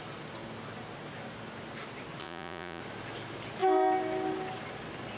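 Train horn sounding one blast of several notes at once about three and a half seconds in, lasting about a second and then fading, as a train nears the grade crossing.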